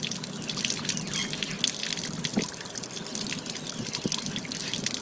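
Water draining in a steady stream from the open stern drain of a Mako Pro Skiff's hull and splashing onto concrete, with many small droplet ticks. It is water that has collected in the hull.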